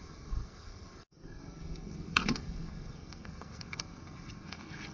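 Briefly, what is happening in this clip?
Irregular clatter of metal utensils knocking and clinking against pots and dishes during cooking, with bursts of busier handling noise now and then.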